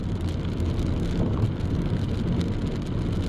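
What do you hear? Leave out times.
A car driving at steady speed: continuous engine and tyre-on-road noise, with a few faint ticks.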